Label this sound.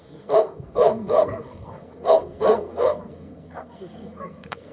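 dog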